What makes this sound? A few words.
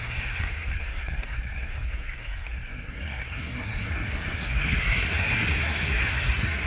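wind noise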